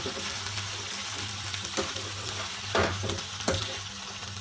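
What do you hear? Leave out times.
Schezwan sauce sizzling in a non-stick frying pan, a steady hiss.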